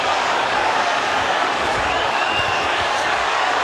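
Boxing arena crowd noise: many voices cheering and shouting together in a steady din.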